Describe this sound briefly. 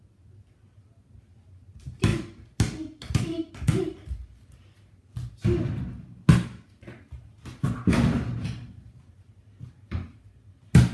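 A ball bouncing on a hard floor indoors, with irregular thuds from a child running and jumping.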